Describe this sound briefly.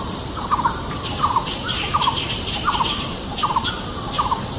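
Tropical forest chorus: insects hold a steady high-pitched drone, with bouts of a faster pulsing trill coming and going.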